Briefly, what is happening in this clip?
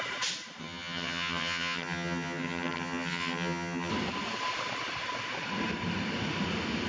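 Koleje Mazowieckie EN57-type electric multiple unit running in along the platform and slowing, its wheels clattering over the rails with a rumble.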